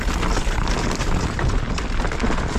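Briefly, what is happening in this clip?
Specialized Kenevo Comp e-mountain bike riding down a rough trail.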